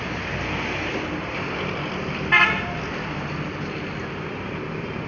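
A vehicle horn gives one short toot about two seconds in, over steady background traffic noise.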